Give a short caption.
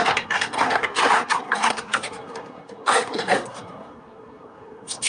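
Cardboard model box being opened and a clear plastic tray being slid out and handled.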